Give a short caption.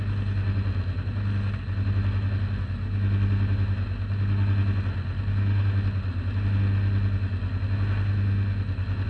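Model boat's motor and drive running steadily, a strong low hum picked up through the hull by the deck-mounted camera.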